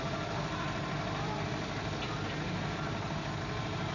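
An engine idling steadily, with faint voices in the background.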